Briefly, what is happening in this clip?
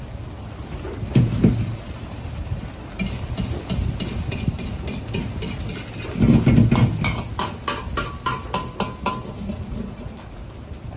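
A cake of boiled noodles frying in oil in an iron wok, sizzling steadily. Two spells of rapid metal clinking, and a few short low rumbles.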